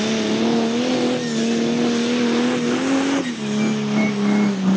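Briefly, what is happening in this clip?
Pulling tractor's diesel engine running flat out under load as it hauls the weight sledge, its note steady and slowly creeping up in pitch.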